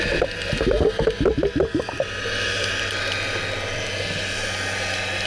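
Water noise heard with the camera underwater in choppy sea, a steady hum and wash. From about half a second to one and a half seconds in comes a quick run of about ten bubbling, gurgling pulses.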